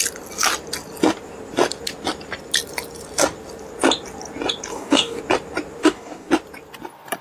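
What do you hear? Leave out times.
Close-miked chewing and biting of a mouthful of rice and curry.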